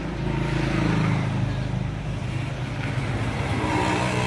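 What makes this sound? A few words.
vehicle engine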